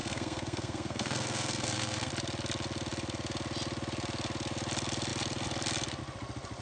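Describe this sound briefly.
Small motorcycle engine running steadily at riding speed, with rumbling road and wind noise.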